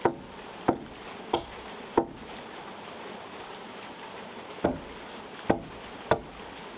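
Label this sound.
wood chopping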